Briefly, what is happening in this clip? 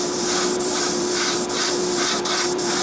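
Airbrush hissing as it sprays paint onto a small diecast body, in many short, quick bursts.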